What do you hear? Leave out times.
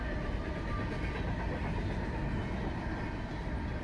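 Union Pacific grain train's covered hopper cars rolling past at speed: a steady loud rumble and clatter of wheels on the rails, with faint high wheel squeal. The crossing bells ring over it.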